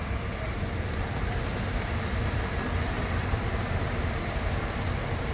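Steady low engine rumble of a large intercity bus pulling away.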